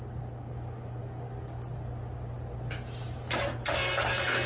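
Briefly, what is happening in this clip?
A few faint computer-mouse clicks.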